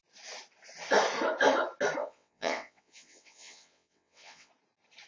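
A sharp click near the start, then a few harsh coughs close to the microphone.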